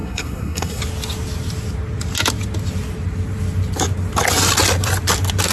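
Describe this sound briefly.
Handling noises from unpacking car speakers: scattered clicks and knocks as a speaker and its cardboard box are moved.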